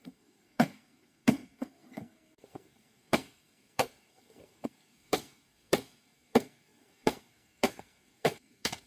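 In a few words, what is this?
wood chopping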